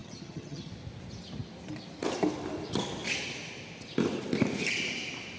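A tennis ball being hit and bouncing on a hard court: a handful of sharp pops, the first about two seconds in and the last near the end.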